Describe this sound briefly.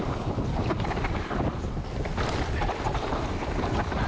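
Strong wind buffeting on the microphone during a fast e-mountain-bike ride, with a dense rumble and many short knocks and rattles from the bike over rough trail.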